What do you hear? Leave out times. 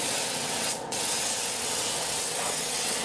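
Compressed-air paint spray gun spraying a steady hiss, cut by short breaks each time the trigger is released, eight or so times.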